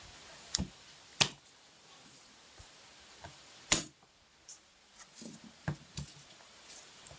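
Kitchen knife and hands knocking on a cutting board while garlic cloves are crushed under the flat of the blade and peeled: about five sharp, irregularly spaced knocks, the loudest about a second and a half and about three and a half seconds in.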